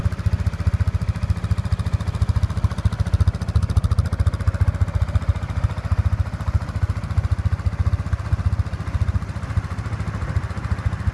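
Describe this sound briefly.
Yamaha Majesty S scooter's single-cylinder four-stroke engine idling through an SP Tadao Power Box Full 'S' stainless aftermarket muffler, a steady low exhaust pulse.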